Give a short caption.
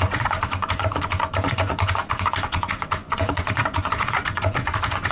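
Fast typing on a cheap Lingbao tenkeyless mechanical keyboard with clicky Gateron Blue switches: a dense, continuous clatter of key clicks.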